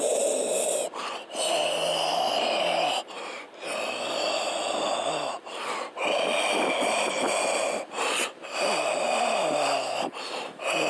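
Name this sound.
human voice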